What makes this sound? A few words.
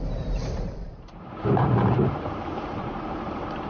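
vehicle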